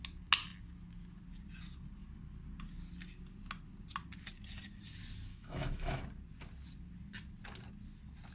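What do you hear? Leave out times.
Lego Duplo plastic bricks and parts being handled and pressed together: irregular clicks, taps and clattering.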